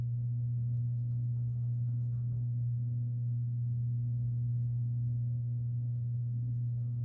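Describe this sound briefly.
Pencil shading on paper, faint scratchy strokes over a steady low hum.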